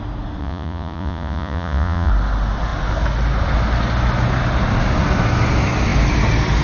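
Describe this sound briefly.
A tram rolling past with a heavy rumble, a steady whine and a run of sharp clicks from the track.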